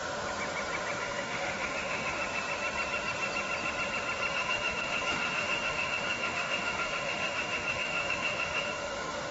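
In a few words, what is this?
bird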